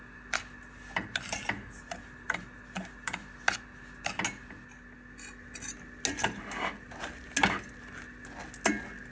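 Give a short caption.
Metal spoon stirring sugar in a stainless steel saucepan as it melts into caramel.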